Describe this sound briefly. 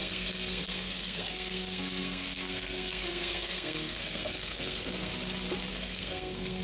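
Ivy gourd pieces sizzling in hot oil in a kadai, stirred with a perforated steel spatula that scrapes and clicks against the pan.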